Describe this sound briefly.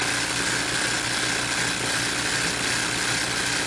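ROYAL industrial sewing machine stitching fast during free-motion embroidery on hooped cotton.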